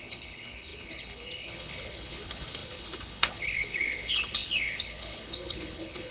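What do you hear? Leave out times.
Small birds chirping in quick repeated clusters, with a few sharp clicks in between.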